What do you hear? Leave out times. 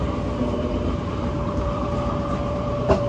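Brastemp BWK14 top-load washing machine beginning its spin cycle.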